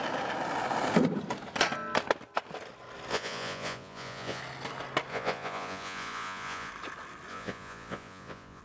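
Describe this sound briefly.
Skateboard wheels rolling over tarmac on three approaches. Each run ends in a cluster of sharp clacks as the board is popped and hits the steel rail or the ground.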